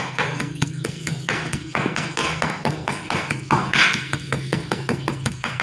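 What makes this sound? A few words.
knife chopping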